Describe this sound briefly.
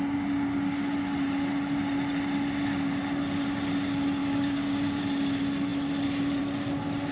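John Deere 7750i self-propelled forage harvester chopping maize, with John Deere tractor engines pulling silage trailers alongside. The machinery runs steadily and grows louder as the harvester comes closer.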